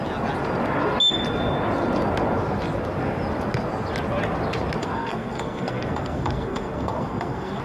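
A referee's whistle gives one short blast about a second in. A few seconds later a soccer ball is kicked with a single sharp thud, as players call out on the field.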